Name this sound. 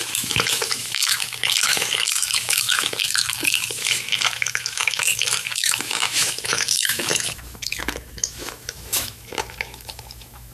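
fried chicken chewing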